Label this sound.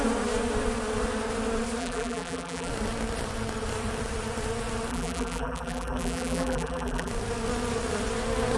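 bees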